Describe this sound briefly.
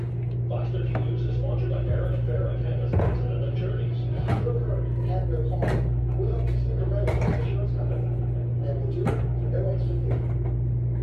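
A steady low hum with faint voices in the background, broken by scattered knocks and clicks of things being handled in a kitchen.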